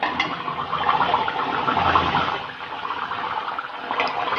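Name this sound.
frying oil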